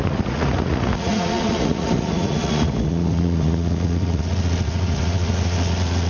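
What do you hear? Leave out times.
DJI Phantom 2 quadcopter's four electric motors and propellers humming steadily, heard up close from the camera mounted on the drone, mixed with wind noise on the microphone.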